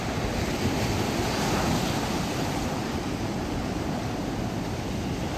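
Ocean surf breaking and washing up a sandy beach, a steady rush of waves.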